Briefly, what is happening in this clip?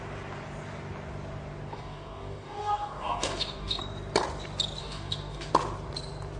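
A short tennis rally on a hard court.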